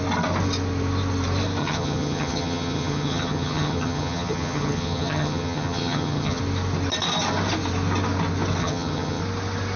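JCB 3DX backhoe loader's diesel engine running steadily while the hydraulic rock breaker rests on the rock, with a few scattered knocks and a louder clatter about seven seconds in.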